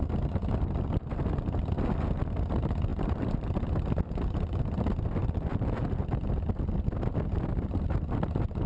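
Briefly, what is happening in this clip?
Honda VTX 1300C V-twin engine running under way, a steady low pulsing exhaust note.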